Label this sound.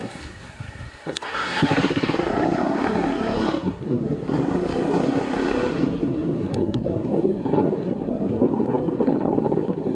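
motorcycle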